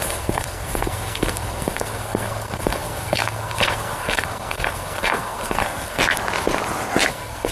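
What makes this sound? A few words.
footsteps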